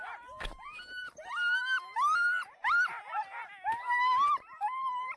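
A team of sled dogs in harness yelping, whining and howling together, many overlapping cries rising and falling in pitch, loudest in the second half, as the team waits to run. A few sharp knocks sound near the start.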